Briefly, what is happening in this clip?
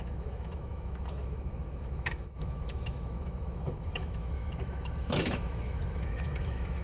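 Light metallic clicks and taps as a steel back plate is handled and fitted against a homemade lathe's spindle flange.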